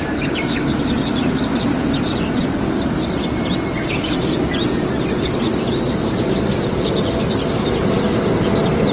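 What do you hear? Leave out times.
Small birds chirping over a low, steady rumble from a distant Boeing 747-8F's four GEnx engines on landing approach. The rumble.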